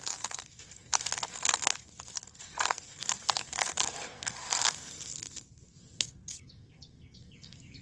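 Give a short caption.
Dry, gritty sand-and-cement clumps crushed and crumbled by hand over a plastic basin: irregular crunching with the sandy hiss of grit sifting down.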